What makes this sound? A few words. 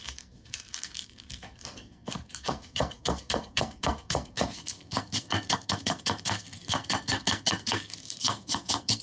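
knife chopping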